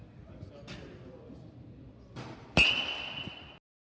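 A baseball bat hitting a pitched ball in a batting cage: one sharp crack near the end, followed by a ringing tone that lasts about a second before the sound cuts off suddenly. A fainter knock comes about a second in.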